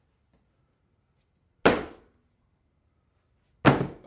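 Two sharp, loud thuds about two seconds apart, each dying away within half a second, in otherwise dead silence: cardboard mailing boxes landing on a wooden desk. Right at the end a falling, voice-like sound begins.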